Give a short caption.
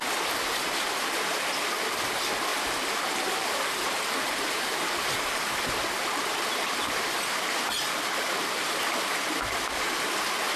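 Flowing water rushing steadily, like a stream, with no tone or rhythm in it.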